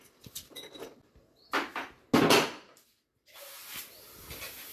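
Metal knocks and clunks of an adjustable wrench and the split AC indoor unit's copper pipe being handled, loudest about two and a half seconds in. After a brief break a steady faint hiss begins: the factory nitrogen holding charge escaping as the cap on the pipe end is loosened.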